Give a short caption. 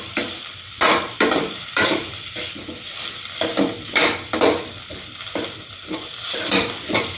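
A spatula stirs tomato, cottage cheese and eggplant in a hot pan, making rapid clicks and scrapes against the pan over steady frying sizzle.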